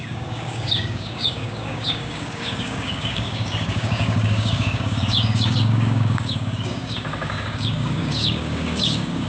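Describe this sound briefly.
Sparrows chirping: many short, quick chirps repeated irregularly.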